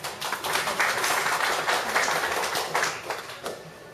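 Audience applauding, building within the first second and dying away shortly before the end.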